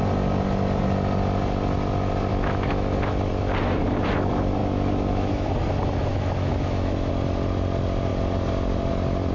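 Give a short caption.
Honda motor scooter's engine running at a steady cruise, recorded on board, with a few short knocks here and there.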